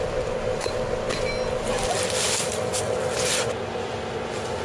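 Hammer striking a hot piece of railroad-spike steel set on an old axe head, twice about half a second apart, driving the saw cuts open. A soft rustling follows.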